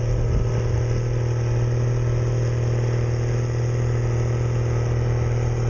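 Blue Ford tractor's engine running steadily under load while it pulls a weight-transfer sled, with a deep, unchanging drone.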